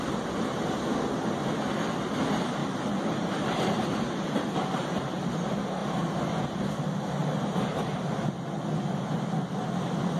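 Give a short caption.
New MBTA Red Line 1900-series subway car running between stations, heard from inside the car: a steady rumble of wheels on the rails and the running car.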